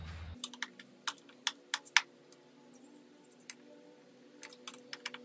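Scattered light clicks and taps, about a dozen, the sharpest a little over one and a half seconds in, as a hard plastic charger-handle holster is handled and pressed against its wall mount.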